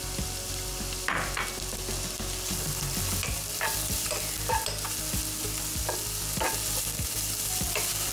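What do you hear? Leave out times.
Chopped onion and green onion sizzling in oil in a nonstick frying pan, stirred with a wooden spatula that knocks and scrapes against the pan.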